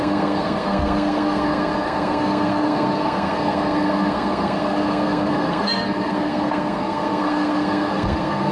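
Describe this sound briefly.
Metal lathe running as it turns a steel part: a steady whine of several tones over a regular pulsing hum.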